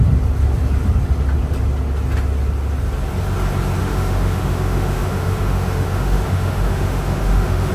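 Fleming motor yacht's engines running steadily under way, heard from inside the pilothouse as a low, even hum. Its tone changes about three seconds in.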